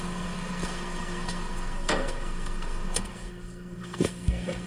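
A few sharp clicks and a low knock over a steady low hum, with a background rush that cuts off about three seconds in.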